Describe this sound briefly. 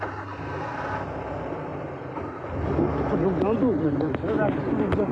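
A low steady hum of a vehicle engine idling.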